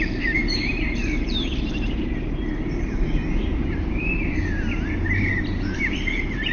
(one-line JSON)
{"title": "Brno, Lužánky - park ambience", "date": "2021-06-27 04:00:00", "description": "04:00 Brno, Lužánky\n(remote microphone: AOM5024/ IQAudio/ RasPi2)", "latitude": "49.20", "longitude": "16.61", "altitude": "213", "timezone": "Europe/Prague"}